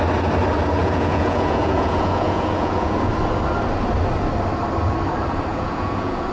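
PKP Intercity ED161 (Pesa Dart) electric multiple unit moving away along the platform track. Its rumble, with a faint steady whine, fades evenly as it recedes.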